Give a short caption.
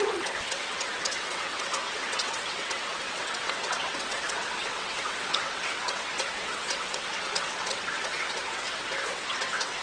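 Steady rain during a thunderstorm, with many sharp individual drop ticks throughout.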